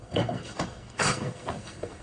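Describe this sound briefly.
Irregular metal clanks, knocks and scrapes from a manual lever bead breaker worked against a spoked motorcycle wheel, breaking the tire bead off the rim. Several louder clanks with a short metallic ring stand out among smaller taps.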